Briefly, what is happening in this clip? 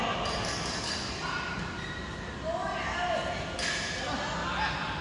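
Echoing voices of players talking and calling in a large badminton hall, with a few sharp racket-on-shuttlecock hits from play on the courts.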